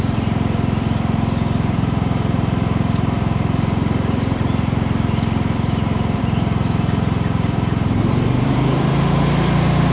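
Predator 9500 inverter generator running steadily with no load in eco mode, heard from about 21 feet away. About eight seconds in, its engine speeds up and runs a little louder as eco mode is switched off.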